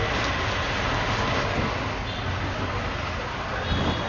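Steady background noise: a low hum under an even hiss, with no distinct events, and a faint thin high whistle briefly around the middle.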